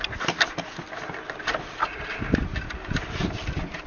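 Starlink dish cable being pushed by hand up into a tight drilled hole in wooden siding: faint scraping and scattered clicks as the cable rubs and catches on the edges of the hole, with one sharp click right at the start.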